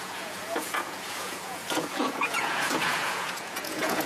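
Cast-iron waffle iron being closed and swung over on its stand: a few metal clanks and knocks, spread about a second apart.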